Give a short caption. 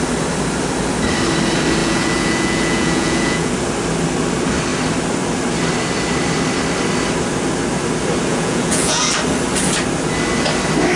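A 1983 Hardinge CHNC4-16C CNC chucker lathe running through its demonstration cycle.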